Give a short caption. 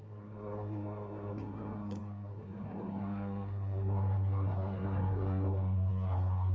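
A loud low mechanical hum that grows louder, its pitch shifting in small steps, with light clicks and clatter as a metal wheeled cart is rolled over concrete.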